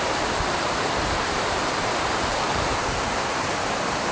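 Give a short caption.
Steady, even rushing noise with no distinct events. The low end flickers unevenly throughout.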